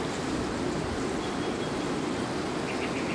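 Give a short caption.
Steady rushing of the Rio Grande's current flowing past.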